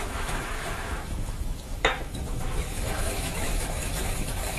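A wire whisk stirring melted butter and sugar in a glass bowl, faint, with one sharp clink of metal against glass about two seconds in.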